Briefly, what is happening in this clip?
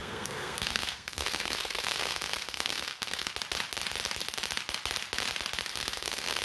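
Big Fireworks Jumbo Train fountain firework burning.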